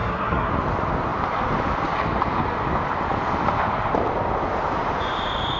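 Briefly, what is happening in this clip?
Ice skate blades gliding and scraping on rink ice, heard as a steady rushing noise on a helmet-mounted microphone.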